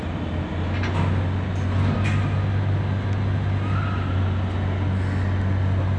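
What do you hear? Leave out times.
Steady low drone of heavy machinery that drops out briefly a few times.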